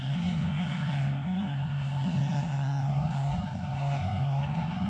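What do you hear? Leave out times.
Off-road mud-bog vehicle's engine held at high revs.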